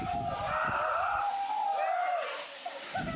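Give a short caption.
Waterfall pouring into a rocky pool, with men yelling and whooping over it in long rising-and-falling calls.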